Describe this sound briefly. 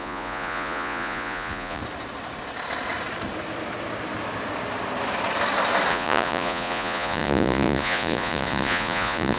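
Heavy truck driving past on a motorway, with engine rumble and tyre noise amid other traffic.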